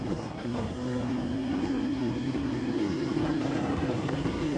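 Yamaha R6 sport bike's inline-four engine pulling steadily under gentle acceleration, its note rising slowly and evenly in pitch, over a steady rush of wind and road noise.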